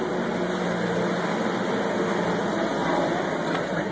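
Steady ambient background noise, an even low hum with hiss and no distinct events.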